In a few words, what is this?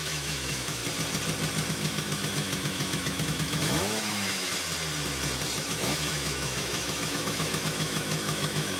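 scooter engine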